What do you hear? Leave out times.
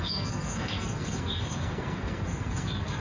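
Small birds chirping.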